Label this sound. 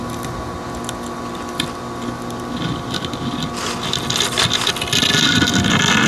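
scraping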